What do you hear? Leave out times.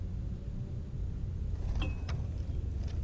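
Steady low rumble.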